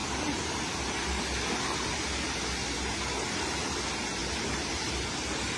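Fast-flowing river water and a small waterfall rushing steadily, an even wash of noise with a low rumble underneath.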